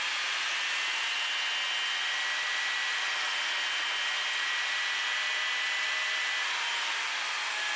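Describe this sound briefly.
Vehicle engine and drivetrain whine heard from inside the cab while driving, over steady road and wind noise.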